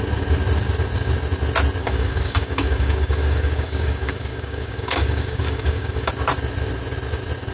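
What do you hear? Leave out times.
Steady low engine hum of a digger, partly filtered out, under a handful of light clicks as very small laptop screws are handled and fitted.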